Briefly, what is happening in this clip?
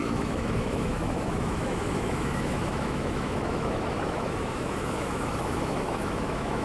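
Motorcycle riding in city traffic: steady engine, tyre and wind noise mixed with the surrounding traffic.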